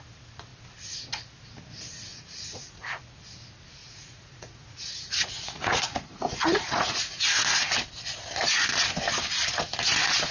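Pages of a large photo book being turned by hand, paper rustling and flapping. A few faint rustles at first, then a quick run of page flips from about halfway through.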